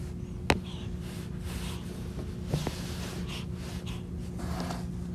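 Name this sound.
room tone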